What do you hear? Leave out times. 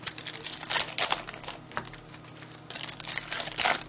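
Plastic wrapping crinkling and tearing in irregular, crackly runs as a box of football trading cards and its card packs are opened.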